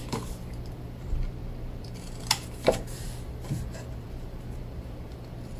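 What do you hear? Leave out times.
Scissors snipping the corners off a piece of scored cardstock to mitre them: a few short, separate snips.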